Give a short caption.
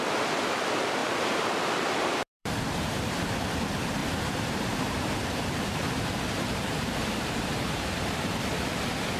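Waterfalls rushing.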